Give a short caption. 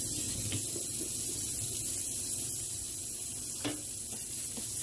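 Tap water running steadily into a stainless steel sink as a clear plastic vacuum dust bin is rinsed under it, with a few sharp knocks as the bin is handled.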